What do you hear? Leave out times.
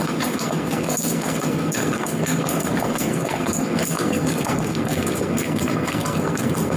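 A dog smacking its lips and tongue in a quick, irregular run of clicks as it works peanut butter around its mouth.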